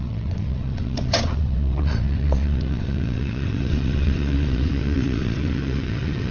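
A puppy's paw tapping a laptop keyboard: a sharp click just over a second in and a few fainter taps after, over a steady low hum.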